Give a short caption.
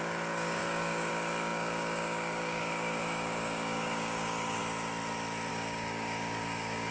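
Benjamin PCP air compressor running steadily while it fills a PCP air rifle's air reservoir to about 300 bar.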